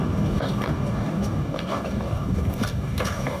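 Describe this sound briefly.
Small plastic wire connectors being handled: scattered light clicks and taps as they are worked apart.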